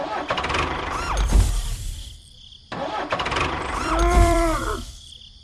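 Tractor engine revving in bursts of about two seconds, with brief pauses between. The pitch rises and falls within each burst.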